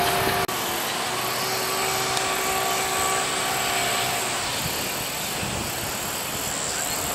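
Outdoor ambience with a faint, steady drone from a distant engine, over a hiss of background noise. There is a brief dropout in the sound about half a second in.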